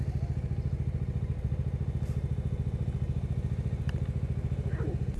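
Motorcycle engine idling with an even, rapid pulse. The engine sound changes abruptly near the end.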